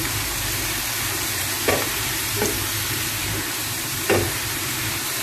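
Fresh-cut potato fries sizzling in hot oil in a nonstick frying pan, with a steady hiss. A wooden spatula stirs them, knocking briefly against the pan a few times.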